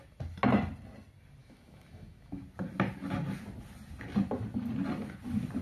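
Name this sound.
cookware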